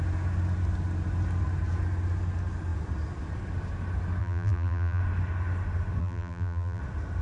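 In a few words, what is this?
ship engine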